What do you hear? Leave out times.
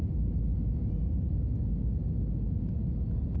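Jet airliner cabin noise during the landing approach with flaps extended: a steady, loud rumble of engines and rushing air heard from a window seat, with a faint steady hum above it.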